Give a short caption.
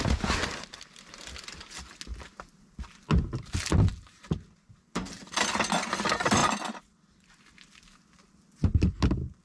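Irregular knocks, clinks and rustling from objects being handled.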